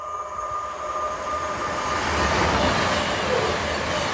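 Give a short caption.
A train passing through the station.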